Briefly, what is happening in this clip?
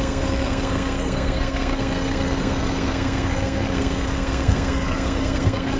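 A steady hum and hiss of background noise with no speech, holding a constant pitch throughout.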